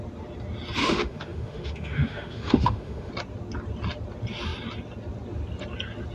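Someone eating broccoli: faint scattered mouth clicks and crunches of chewing, with a few sharper ones in the first three seconds.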